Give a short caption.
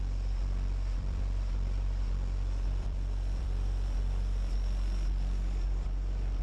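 Eight Sundown Zv.4 15-inch subwoofers in a van playing a loud, steady, deep bass note, heard from outside the vehicle.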